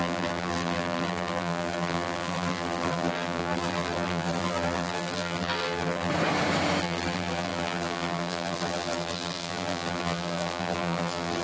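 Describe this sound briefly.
Hydraulic excavator engine running steadily while its concrete-crusher jaws bite into a reinforced-concrete wall, with several short bursts of crunching, cracking concrete.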